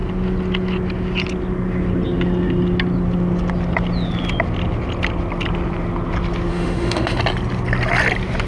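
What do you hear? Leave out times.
A baitcasting reel being wound in while a hooked fish is fought on a bent rod, with scattered clicks and handling taps, over a steady low motor hum.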